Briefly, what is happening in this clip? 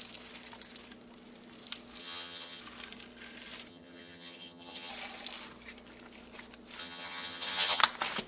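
Hands squeezing, folding and stretching a clear red slime packed with small colourful beads, giving crackling, squishing sounds in bursts, with three louder spells of squeezing.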